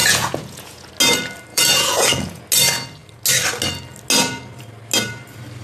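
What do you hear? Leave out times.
Potato and drumstick (moringa) pieces frying in a kadhai.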